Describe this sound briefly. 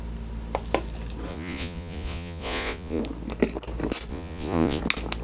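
A person chewing a big mouthful of tiramisu cake, with wet mouth sounds and irregular smacks of the lips.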